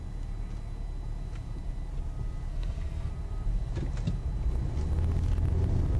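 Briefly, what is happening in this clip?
Steady low rumble of a fire ladder truck's diesel engine and traffic, heard from inside a car, with a short beep repeating at an even pace.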